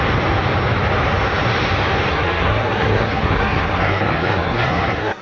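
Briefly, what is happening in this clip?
Jet airliner engine noise in three parts. First a Boeing 737 MAX climbing away, its engine whine falling slowly in pitch.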